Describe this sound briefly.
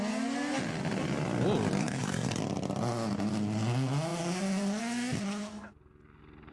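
Rally1 rally cars' turbocharged four-cylinder engines at stage speed.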